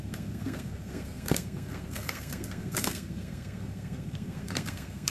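A person chewing crunchy everything-bagel pretzel chips with the mouth closed: irregular, scattered crunches, with a cluster near the end, over a steady low background hum.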